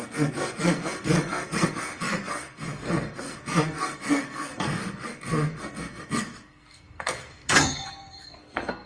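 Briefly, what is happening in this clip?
Japanese crosscut pull saw cutting a tenon shoulder across the grain, in quick repeated strokes.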